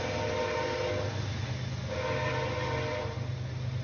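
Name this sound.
train horn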